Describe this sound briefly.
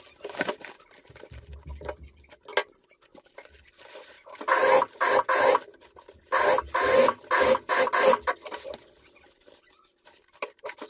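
Industrial sewing machine stitching a jacket zipper in short stop-start runs. Cloth rubs and rustles in the pauses as the work is shifted under the presser foot.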